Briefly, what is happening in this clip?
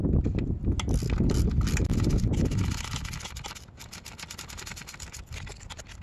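Socket ratchet clicking in short irregular runs as bolts are worked at the dirt bike's handlebar mount.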